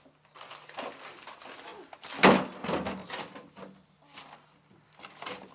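A series of irregular knocks and clatters, like wood and objects being handled and bumped, the loudest about two seconds in, over a faint steady low hum.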